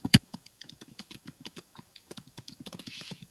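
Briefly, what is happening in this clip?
Typing on a computer keyboard.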